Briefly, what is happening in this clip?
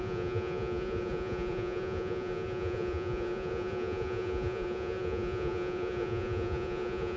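Race jet boat's engine running hard at a steady pitch, heard from the cockpit as the boat runs at speed, with a rushing noise underneath.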